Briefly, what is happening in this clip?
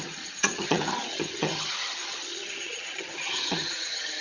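Thick, sticky olive-and-jaggery pickle sizzling in a kadai while a metal spatula stirs it.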